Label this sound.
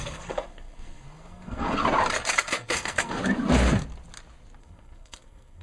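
plastic bag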